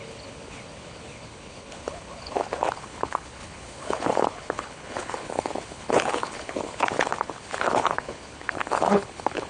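Footsteps crunching on a dry, cracked mud crust, the baked soil breaking under the shoes. The steps start about one and a half seconds in and come irregularly.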